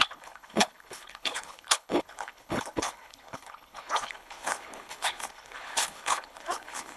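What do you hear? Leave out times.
Yellow Labrador puppies lapping and slurping milk from a stainless steel saucer feeding dish.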